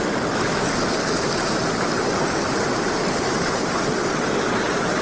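Mountain stream rushing steadily over rocks and small rapids.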